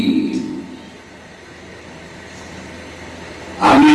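A man preaching a Bengali sermon: his voice trails off with echo, then a pause of about three seconds filled with a steady low hum and background noise, and his voice returns just before the end.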